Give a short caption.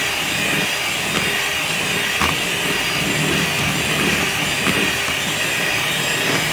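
Electric hand mixer running steadily, its wire beaters whipping cake batter with emulsifier in a plastic bowl until it turns thick.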